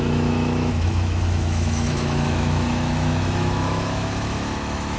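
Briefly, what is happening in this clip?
Ducati 749R's L-twin engine through a Termignoni full exhaust, running steadily.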